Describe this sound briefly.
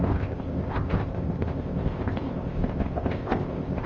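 Military-style Jeep driving along at a steady pace: its engine running continuously under the hood, mixed with frequent small knocks and rattles of the body and road noise.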